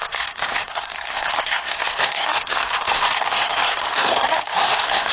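Stones and crystals rattling and clacking against each other and the sides of a plastic tub as a hand rummages through them, a steady stream of clicks.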